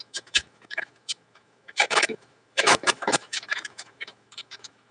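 Scattered small clicks, taps and scrapes of a metal storage hook, screws and hand tools being handled while the hook is fitted, with the loudest cluster of knocks about three seconds in.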